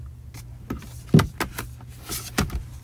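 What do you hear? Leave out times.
Cardstock being handled on a craft mat: several sharp taps and knocks as card is picked up and set down.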